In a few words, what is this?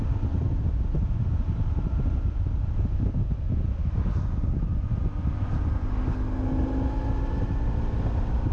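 motorcycle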